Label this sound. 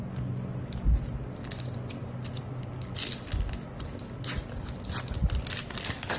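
foil wrapper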